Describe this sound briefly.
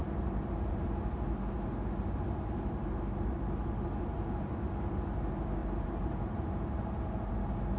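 Car driving at steady highway speed, heard from inside the cabin: constant road and tyre noise with a steady low hum.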